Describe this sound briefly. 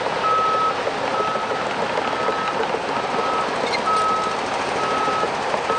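Shantui DH17 crawler bulldozer running with its reverse alarm sounding: a steady train of evenly spaced single-pitch beeps over the continuous noise of the diesel engine and tracks.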